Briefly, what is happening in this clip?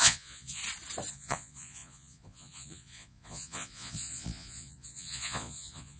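Paper and cardboard packaging being handled.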